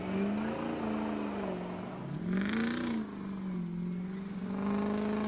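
Ford 6.0 Powerstroke turbo-diesel V8 pickup engine revving under load, its pitch rising and falling several times, with one sharp rise and drop about two and a half seconds in.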